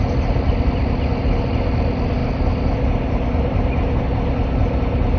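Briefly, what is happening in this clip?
Outdoor ambience: a steady low rumble under a faint high, even hiss.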